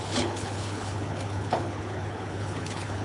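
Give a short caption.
Steel ladle stirring thin gram-flour (besan) batter in a non-stick pan.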